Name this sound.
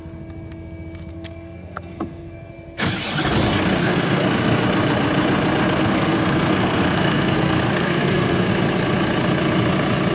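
tractor engine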